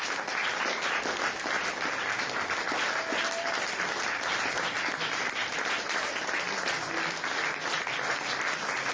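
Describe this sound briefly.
Audience applause.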